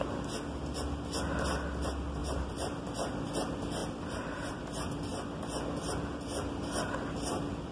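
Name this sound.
pencil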